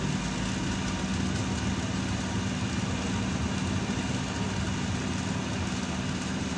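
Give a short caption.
ZiU-682G trolleybus heard from inside: a steady electrical hum with faint high whining tones from its electric machinery.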